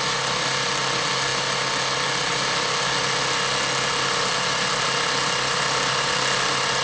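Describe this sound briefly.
Singer 281-1 industrial sewing machine running steadily at speed, freshly oiled after new oil wicks were fitted, on its test run.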